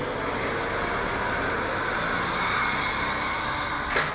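Forklift engine running steadily, with one sharp clank about four seconds in.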